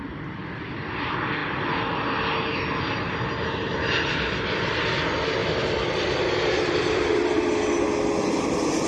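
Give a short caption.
Jet engines of two airliners on approach passing low overhead, one after the other. First a Ukraine International Airlines Boeing 737, its engine whine falling in pitch as it passes.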